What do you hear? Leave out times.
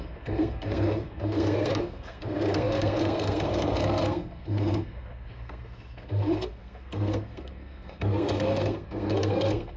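Electric sewing machine stitching through felt in a series of short stop-start runs.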